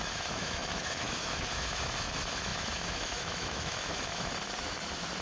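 Steady rumbling wind noise buffeting the microphone, with the engine and tyre noise of a vehicle moving along the road.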